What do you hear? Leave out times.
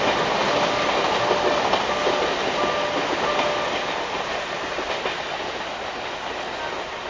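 Nishitetsu Mo200 electric railcar running past, its wheels clattering over the rail joints.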